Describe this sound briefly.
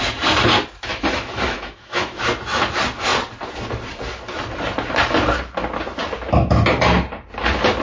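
Scissors cutting through glossy gift-wrapping paper, with the paper rustling and crinkling as it is cut, lifted and handled.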